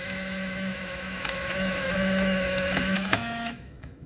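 Fujifilm Instax Mini 9's film-ejection motor whirring steadily as it drives the dark slide out of a freshly loaded film pack, then cutting off about three seconds in.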